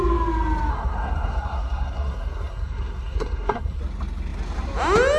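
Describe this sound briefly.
Fire truck siren winding down in a long falling tone.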